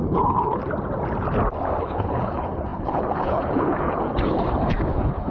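Ocean water sloshing and splashing close to a camera at water level, a muffled steady rush. Two short clicks come about four seconds in.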